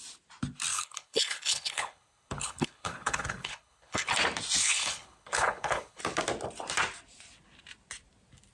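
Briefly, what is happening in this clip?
Double-sided adhesive tape runner drawn across card stock in several long strokes, its spool gears ratcheting as the tape lays down. Short clicks and rustles follow as the paper pieces are handled and pressed together.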